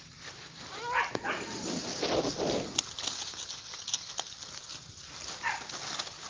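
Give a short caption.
Goats bleating among the crackle and rustle of dry cornstalks being pulled and chewed.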